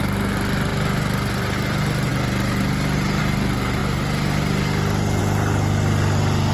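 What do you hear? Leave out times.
Honda Harmony II walk-behind lawn mower's single-cylinder engine running steadily as the mower is pushed across the grass.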